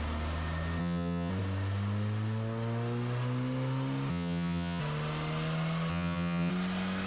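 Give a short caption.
Audi RS3 TCR's turbocharged 2.0 TFSI four-cylinder, fitted with a larger Garrett PowerMax turbo, making a full-throttle dyno pull.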